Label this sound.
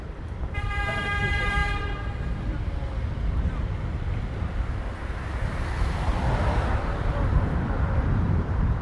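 car horn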